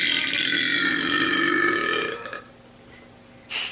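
A person's long, drawn-out burp that stops about two and a half seconds in.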